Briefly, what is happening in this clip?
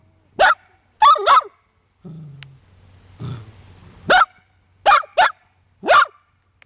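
Small long-haired dog barking at a hedgehog in front of it.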